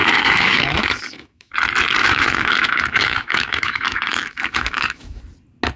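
Plastic letter cubes rattling in a crinkling plastic bag, then clattering out onto a plastic grid tray in a run of many quick clicks as they are spread into its cells, with a few single clicks near the end as cubes are set in place.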